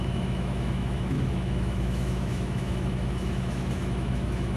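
Steady low hum of kitchen machinery, with several low tones held throughout.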